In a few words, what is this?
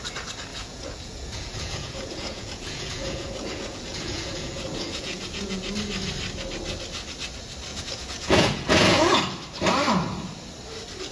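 scrubbing metal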